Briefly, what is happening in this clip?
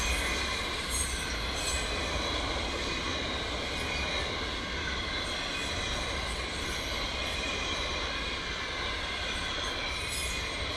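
Florida East Coast freight train's autorack cars rolling past a grade crossing: a steady, loud rumble of wheels on rail with short clatter and squeal now and then.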